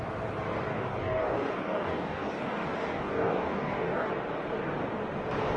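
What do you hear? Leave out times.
Jet engines of a Boeing 767-300 airliner running steadily as the plane rolls along the runway and taxis.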